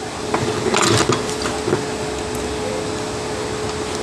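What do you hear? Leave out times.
A few light clicks and taps of a circuit board and soldering tools being handled on a workbench.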